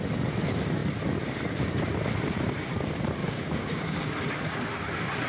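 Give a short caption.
Miniature ride-on train running along its narrow-gauge track, a steady noise of wheels on rails heard from on board.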